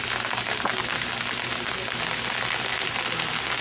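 Freezing rain coming down hard: a steady hiss thick with fine, irregular ticks as the drops strike and freeze on the snow and the truck.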